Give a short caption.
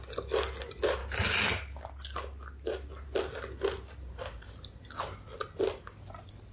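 Close-miked crunching and chewing of crisp tortilla corn chips dipped in cheese sauce: runs of sharp crackling crunches.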